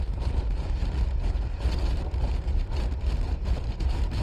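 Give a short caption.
Piaggio MP3 500 three-wheeled scooter riding at road speed: a steady, loud low rumble of wind and engine noise with a hiss above it.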